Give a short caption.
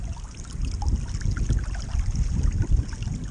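Creek water flowing steadily, a constant hiss with a low rumble underneath.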